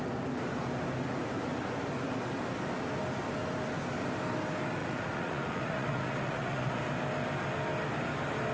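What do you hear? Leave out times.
Steady drone of a ship's machinery, with several low hums held under a constant rush of noise.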